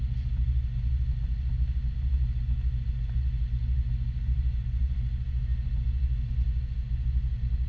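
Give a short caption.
Concrete pump truck running, a steady low rumble.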